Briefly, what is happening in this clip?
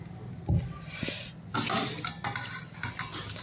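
Steel ladle clinking and scraping against a stainless steel pot while scooping up curry, with several sharp metal clinks spread through.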